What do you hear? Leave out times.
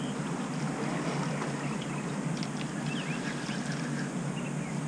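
Steady low rush of turbulent water below a dam, with scattered short, faint bird calls over it.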